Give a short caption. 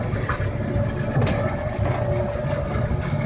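Glass-bottom boat's engine running steadily at low speed, a constant hum.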